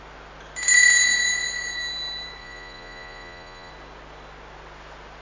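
A small handbell struck once, about half a second in: a clear metallic ring that fades away over about two seconds.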